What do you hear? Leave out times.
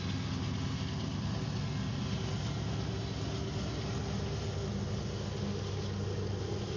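Two Canadian Pacific GE AC4400CW diesel-electric locomotives, each with a 16-cylinder GE 7FDL engine, passing close by with a train. Their engines make a steady low drone over the rumble of steel wheels on the rails.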